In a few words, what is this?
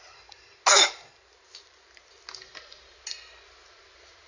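cough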